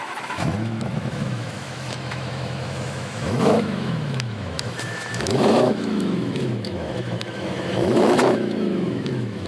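Audi S6's twin-turbo 4.0 V8 through an aftermarket stainless-steel sport exhaust, revved four times while standing, each rise dropping back to a steady idle.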